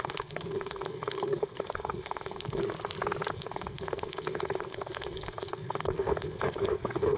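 Dense crackling of many small clicks and pops heard underwater over a coral reef, with a steady low hum beneath. One louder click comes about five and a half seconds in.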